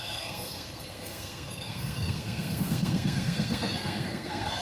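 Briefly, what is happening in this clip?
Intermodal freight cars rolling past close by.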